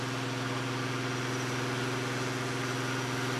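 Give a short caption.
Diesel engine of a 6x6 off-road trial truck running at steady revs as it crawls over rocks.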